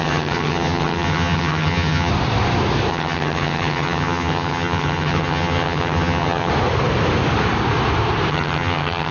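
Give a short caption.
Jet airliner engines, those of a Boeing 787, running with a loud steady noise as it taxis onto the runway.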